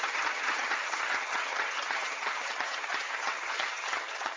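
A large seated audience applauding: many hands clapping together in a steady, dense patter.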